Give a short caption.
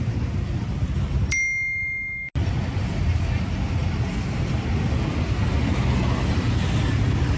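Busy street-market ambience: a steady wash of voices and road traffic.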